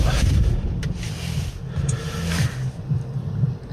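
Car cabin with the diesel engine just switched off: a faint, irregular low rumble and a few soft rustles.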